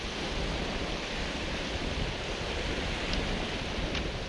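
Strong wind buffeting the microphone in a steady low rumble, over small waves washing onto a shingle shore.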